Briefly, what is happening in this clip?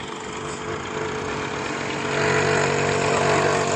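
Diesel farm tractors working the field: a Fiat 640 pulling a laser land-leveling scraper and a Belarus 510 pulling a disc harrow.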